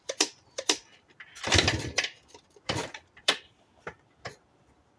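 Yamaha YZ490 two-stroke single being kicked over without firing: one loud kick about one and a half seconds in spins the engine briefly. Sharp clicks and clunks from the kick-start lever and its gearing come before and after it.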